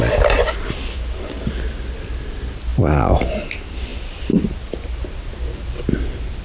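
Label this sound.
voice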